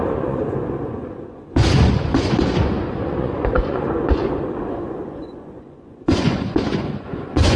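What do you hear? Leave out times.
Aerial firework shells bursting in a display.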